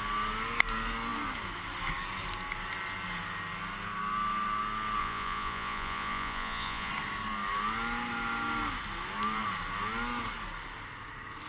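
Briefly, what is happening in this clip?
Snowmobile engine running under throttle, its pitch rising and falling with repeated revs.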